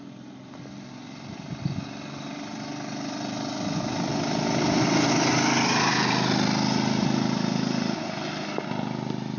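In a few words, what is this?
scooter engine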